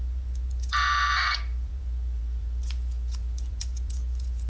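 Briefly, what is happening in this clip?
Packet radio data bursts: about fourteen short, raspy tone bursts of 1200-baud AFSK as the Direwolf soundcard modem and radio exchange AX.25 frames to set up a connection with the LinBPQ32 node. They come in clusters of short and longer bursts.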